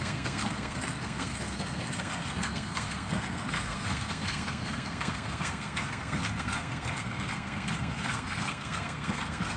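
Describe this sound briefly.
DD17 class steam tank locomotive working a passenger train past at close range: the steady running noise of the engine and the clatter of wheels over rail joints as the tank wagon and carriages roll by.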